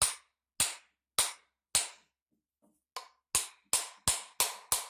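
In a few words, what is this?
hammer handle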